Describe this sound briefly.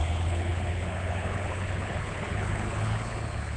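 Heavily loaded diesel trucks labouring uphill, with a steady low engine drone and tyres hissing on the wet road.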